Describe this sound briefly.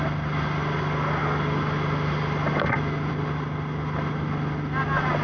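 Passenger speedboat's engine running at a steady pitch under way at speed.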